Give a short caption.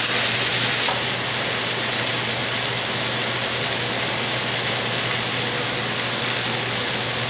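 Steaks searing in a hot cast-iron skillet greased with beef fat: a steady, dense sizzle of fat and juices frying.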